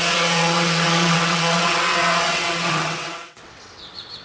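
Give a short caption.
A loud, steady drone of several held tones that shifts pitch a couple of times.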